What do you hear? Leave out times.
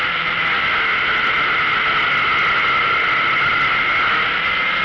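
Yamaha XJR's air-cooled inline-four motorcycle engine running at cruising speed on a winding descent, its pitch rising and falling gently with the throttle. It is heard under a loud, steady rush of wind on the bike-mounted camera.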